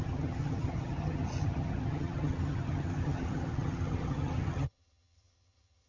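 Steady low rumble of road and engine noise inside a pickup truck's cab at highway speed, cutting off abruptly about four and a half seconds in, followed by silence.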